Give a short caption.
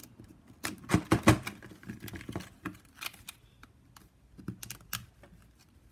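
Stiff plastic strapping band clicking and rasping as it is threaded and pulled tight through a woven piece by hand: irregular sharp ticks and scrapes with short pauses between them.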